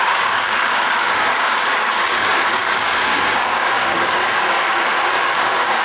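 Lionel O-gauge toy freight train running steadily on its plastic track: an even rushing noise of the motor and wheels, with faint ticks.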